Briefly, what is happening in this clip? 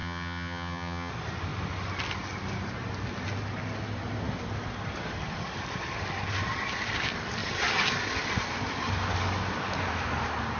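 Street traffic.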